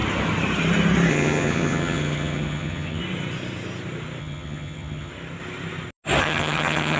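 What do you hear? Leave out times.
Trucks, a pickup and motorcycles driving past close by on an uphill road, engines running under load, with tyre noise.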